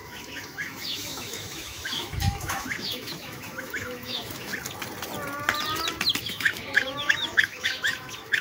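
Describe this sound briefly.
Small birds chirping in quick, repeated short notes.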